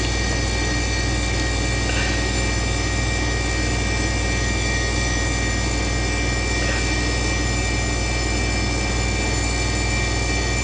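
Steady electrical hum with an even hiss underneath, unchanging throughout, with no distinct events standing out.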